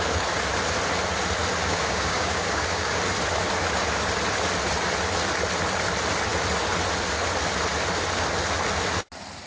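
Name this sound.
waterfall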